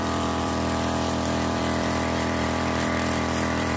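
Knapsack power sprayer's small petrol engine running steadily while the worker sprays through the hose and lance.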